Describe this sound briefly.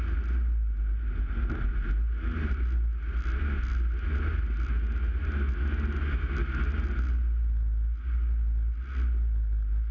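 Snowmobile engine running at speed.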